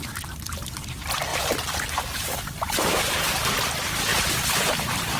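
Shallow muddy water sloshing and splashing as a woven bamboo scoop basket is swept through it, busier from about three seconds in, with wind rumbling on the microphone.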